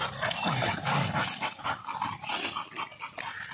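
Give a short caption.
A Rottweiler and two Labrador retrievers making quiet, irregular low vocal sounds as they jostle and sniff each other.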